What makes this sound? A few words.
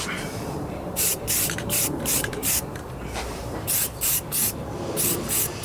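spray can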